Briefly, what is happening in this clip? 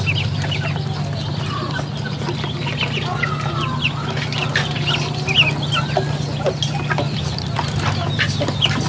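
A brood of ducklings peeping and chirping as they feed, with scattered sharp taps of bills pecking in a split-bamboo trough. A steady low hum runs underneath.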